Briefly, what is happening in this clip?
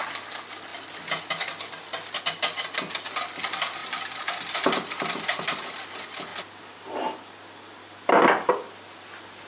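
Wire whisk clinking quickly against a glass bowl as hot milk is whisked into the egg yolk and sugar mixture for custard.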